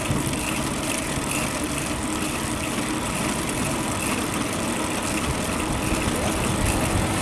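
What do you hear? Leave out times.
Steady rushing noise of a bicycle ride along a city street: wind on the microphone and road noise.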